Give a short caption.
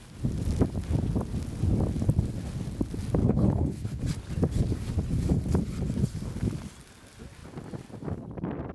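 Wind buffeting the camera microphone in a blizzard.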